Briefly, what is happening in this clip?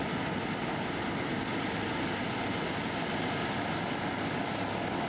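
B-24 Liberator's four Pratt & Whitney R-1830 radial engines running at low taxi power, a steady drone that grows slightly louder as the bomber taxis closer.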